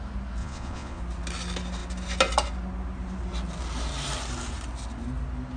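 Hands handling a cardboard shipping box and its styrofoam insulation: rustling and scraping of foam and cardboard, with a sharp click about two seconds in, over a faint steady low hum.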